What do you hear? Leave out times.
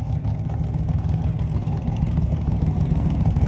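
Hot rod engines in separate clips. First, an engine runs steadily at a low speed.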